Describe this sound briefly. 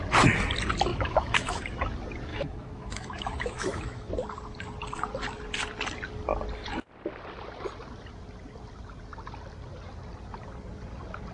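Shallow sea water lapping and sloshing among shoreline rocks.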